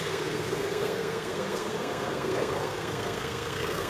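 A motor vehicle engine running steadily close by, with a constant low hum over street noise.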